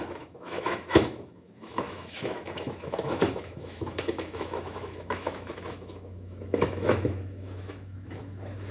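Cardboard rifle box being opened and handled on a wooden bench: its lid is slid and lifted off with scraping and rustling. A sharp knock about half a second in is the loudest sound, and a few more knocks come near the end.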